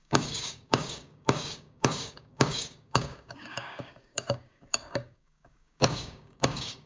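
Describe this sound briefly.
Hammer blows on a steel drift rod, driving a worn drum bearing out of an 8.5 kg Haier washing machine's plastic rear tub.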